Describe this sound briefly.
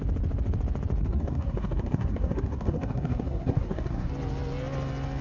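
Off-road race truck engine running hard at speed, loud and steady with a deep rumble.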